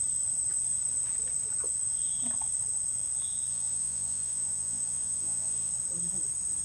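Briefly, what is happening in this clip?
Steady high-pitched insect drone, with faint scattered rustles and clicks.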